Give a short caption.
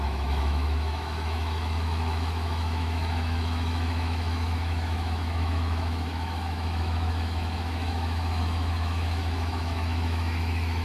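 Heavy ship's engine running steadily with a deep, constant drone, over the rush of water churning between the hulls.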